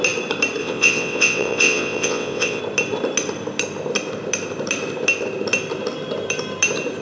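Metal teaspoon stirring sugar and water in a ceramic teacup, clinking against the cup's side about three times a second with a short ring after each clink. The clinking fades and stops near the end.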